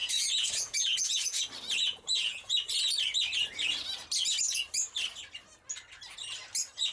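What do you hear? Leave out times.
A mixed flock of budgerigars and zebra finches chattering and chirping, with wing flaps among the calls.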